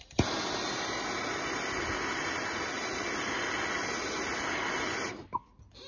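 Handheld gas blowtorch lighting with a sharp click about half a second in, then burning with a steady hiss for about five seconds before it is shut off. The torch is heating a car radiator's top tank to soften the old solder so it can be wire-brushed off.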